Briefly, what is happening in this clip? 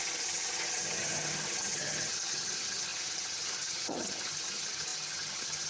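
Chicken satay skewers, including fatty skin-on pieces, sizzling steadily on a hot stovetop grill pan over a gas burner.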